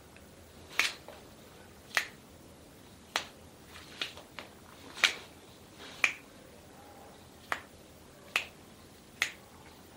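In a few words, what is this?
finger snap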